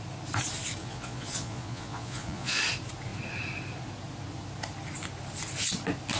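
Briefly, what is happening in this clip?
Paper stickers slid one by one off a stack held in the hands: soft, irregular flicks and rustles of paper.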